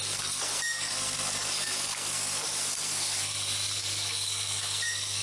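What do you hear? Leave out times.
Automatic pin-button making machine running: a steady mechanical hum.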